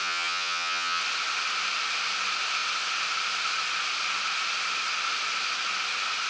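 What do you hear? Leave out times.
Rain pouring down in a steady, even hiss that does not let up.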